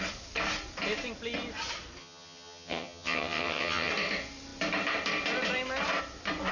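Metal spatulas scraping and clattering unevenly on a hot flat griddle while food sizzles.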